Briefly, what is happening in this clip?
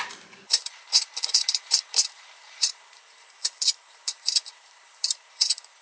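Chef's knife chopping a quarter onion on a cutting board.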